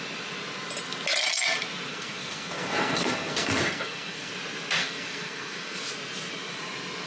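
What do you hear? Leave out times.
Ice cubes clattering into a stemless glass in three short bursts.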